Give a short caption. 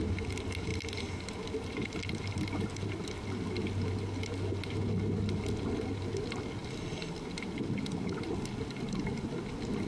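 Muffled underwater noise heard through a dive camera's housing, with uneven surges of scuba exhaust bubbles gurgling.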